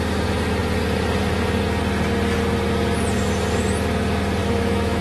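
Hydraulic excavator's diesel engine running steadily as it holds and swings a shoring panel on its chain.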